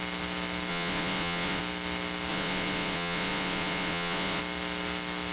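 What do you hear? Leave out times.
Steady electrical hum and buzz on the recording, a stack of unchanging tones with no clear game sound.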